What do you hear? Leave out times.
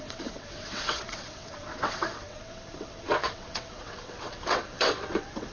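A sealed trading-card box being unwrapped and opened by hand: crinkling plastic wrap and a scattered series of clicks and taps from the box and its lid.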